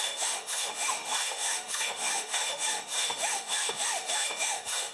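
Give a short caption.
A few faint clicks in near silence.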